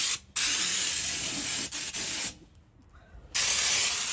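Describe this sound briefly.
Low-pressure compressed-air undercoating gun hissing as it sprays a thin, grease-like rodent-repellent coating.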